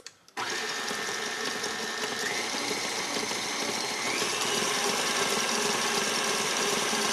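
KitchenAid Artisan stand mixer starting up about half a second in and running steadily as it mixes red gel colouring into meringue. Its whine steps up in pitch three times as the speed lever is pushed higher.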